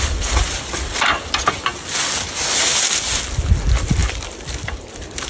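Rustling and scattered light clicks and knocks from handling a climbing tree stand and its rope, with one sharper knock about a second in.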